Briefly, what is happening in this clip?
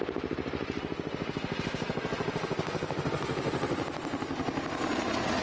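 Boeing CH-47 Chinook tandem-rotor helicopter flying by, its rotor blades beating in a rapid, even throb.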